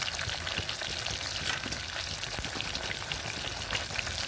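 Masala-coated fish pieces shallow-frying in hot oil in a kadhai: a steady sizzle full of fine crackles.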